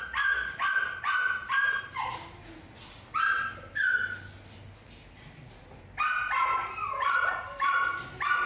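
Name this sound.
dog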